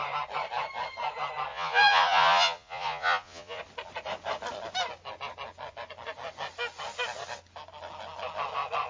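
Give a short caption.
A bird's quick trill of chirps.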